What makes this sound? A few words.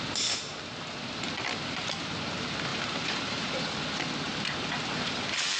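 power tool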